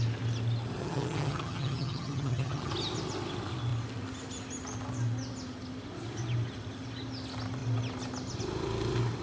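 Small birds chirping: many short, high, quick chirps one after another. Underneath runs a low hum that pulses on and off about once a second.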